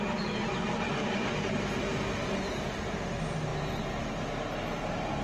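Heavy Ashok Leyland lorry's diesel engine running steadily, a low even hum.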